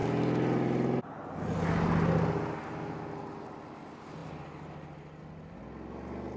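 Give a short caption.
Mercedes-Benz CLS63 AMG Shooting Brake's twin-turbo V8 accelerating hard and revving up through the gears.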